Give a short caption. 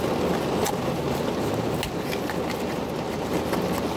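Steady rain on a car's roof and windows, heard from inside the cabin.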